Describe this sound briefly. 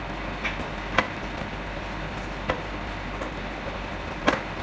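Light, irregular taps and knocks of a thin MDF strip and a pencil being handled against a square metal rod, about a dozen in all.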